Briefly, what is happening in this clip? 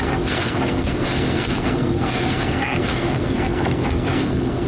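Small clicks, scrapes and paper rustles of hands working in a kitchen faucet's open valve well, pulling out the old spring and rubber seat cup and blotting the water with a paper towel, over a steady low hum.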